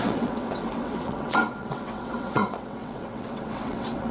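Tableware knocking: chopsticks and a soup bowl clack twice, about a second apart, with a short ring, as the bowl is handled and set down on the table, followed by a fainter click near the end.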